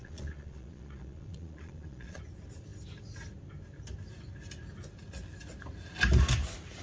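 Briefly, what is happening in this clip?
Puppy moving about on a wooden shelf: faint scattered taps and rubbing of paws on the wood.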